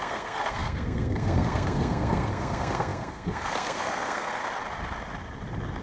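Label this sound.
wind noise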